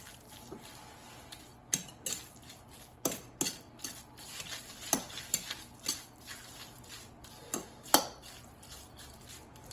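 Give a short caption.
Metal fork clinking and scraping against a glass mixing bowl while tossing soft cooked spaghetti squash strands.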